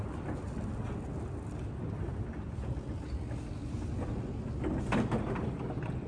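City street traffic: the steady low rumble of passing vehicles, with a few short clicks about five seconds in.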